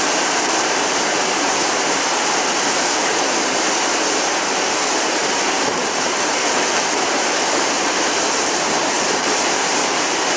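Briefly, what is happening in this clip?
Water streaming down a swimming-pool slide and splashing into the pool: a steady rushing.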